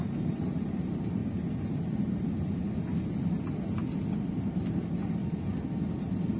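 Steady low rumble inside the cabin of an Airbus A320-214 taxiing after landing: its CFM56 engines near idle and the tyres rolling on the taxiway, with faint light ticks over it.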